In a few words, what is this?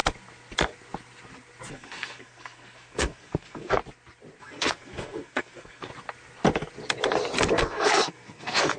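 camera handling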